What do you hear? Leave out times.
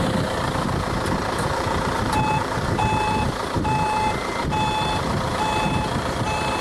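A motor vehicle's engine running.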